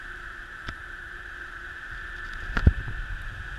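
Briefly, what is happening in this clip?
Muffled rumble and steady hum picked up by an action camera worn while skiing down a piste.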